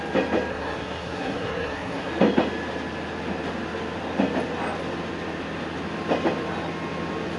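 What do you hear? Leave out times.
Amagi Railway diesel railcar running along the line.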